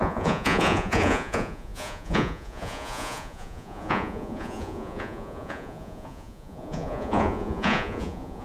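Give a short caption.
Wooden sliding barn door rolling on its hanger wheels along a steel overhead track, with a series of knocks and clunks as the door is moved and handled.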